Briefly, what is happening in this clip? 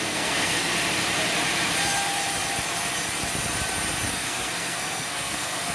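Large sawmill band saw running steadily as timber boards are fed through it: a continuous machine hum under the hiss of the blade cutting wood.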